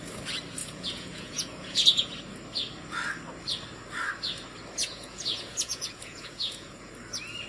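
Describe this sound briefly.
A flock of house sparrows chirping: many short, sharp chirps in an irregular, overlapping stream.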